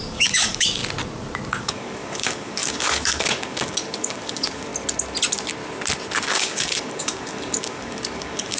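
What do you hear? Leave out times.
Plastic-wrapped foam meat trays being handled on a counter, the cling film crinkling.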